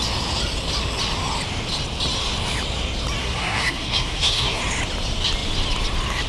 Soundscape ... Sand Island ... Midway Atoll ... bird calls from laysan albatross ... bonin petrels ... white terns ... black noddy ... wind thru iron wood trees ... darkness has fallen and bonin petrels arrive in their thousands ... open lavalier mics on mini tripod ...